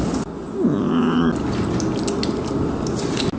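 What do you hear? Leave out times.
Liquid wrung from grated potato and onion in a cloth trickling and dripping into a stainless steel bowl, with scattered small drips and clicks.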